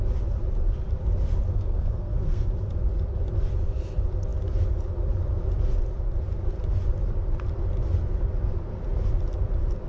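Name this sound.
footsteps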